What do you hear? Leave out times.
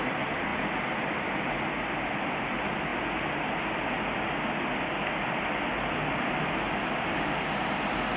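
Rain falling steadily in a thunderstorm, a dense even hiss of drops on a swimming pool's water and the surrounding paving.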